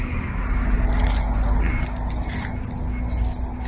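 Outdoor street background: a steady low rumble of road traffic with a faint hum through the first half, and light rustling and handling ticks.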